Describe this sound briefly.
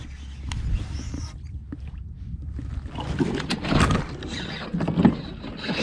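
Wind rumbling on the microphone with a few sharp clicks from rod and reel handling.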